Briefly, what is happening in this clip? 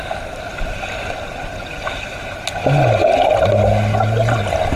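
Swimming-pool water heard through a submerged camera.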